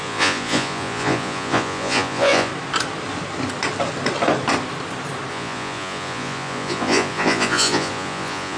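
Aluminium pressure cooker lid being handled and twisted open, giving scattered light metal clinks and knocks, with a quiet stretch in the middle and a small cluster of clinks near the end.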